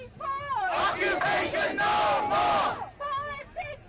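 Protest crowd chanting a slogan in call and response: a lead voice calls a short rhythmic phrase, the crowd shouts back together for about two seconds, and the lead voice starts the next call near the end.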